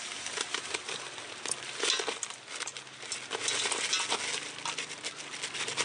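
Ice chunks being worked out of a plastic bag into an aluminium pot: the bag crackling, with irregular clinks and knocks of ice against the pot and against each other.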